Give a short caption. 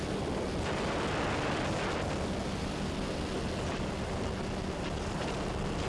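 Weight-shift microlight trike in flight: its engine running steadily under a heavy rush of wind on the microphone, the wind swelling louder a few times.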